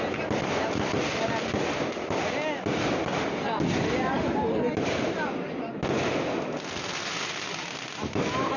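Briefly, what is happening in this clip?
A dense fireworks barrage: rapid, overlapping bangs and crackles of aerial shells and firecrackers going on without pause.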